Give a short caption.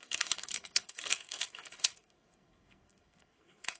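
Clear plastic protective film being peeled off a racing quad's plastic body, crinkling and crackling in many quick sharp snaps.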